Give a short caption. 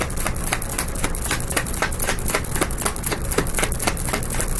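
A tarot deck being shuffled in the hands.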